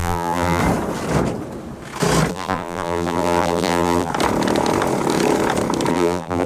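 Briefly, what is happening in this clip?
Wind and sea noise aboard a sailboat under way, with gusts buffeting the microphone and occasional knocks and rustles of deck gear as the whisker pole is moved across for a gybe.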